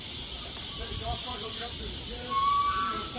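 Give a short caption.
Distant, indistinct voices of people in the street, over a steady high hiss and a low rumble on the phone microphone.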